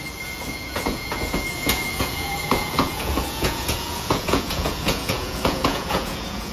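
Hiroden 5100-series Green Mover Max articulated low-floor tram passing close by. Its wheels clack over the rail joints about three to four times a second, over a low running rumble, with a faint rising motor whine as it gathers speed.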